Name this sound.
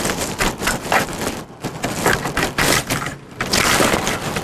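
grass rustling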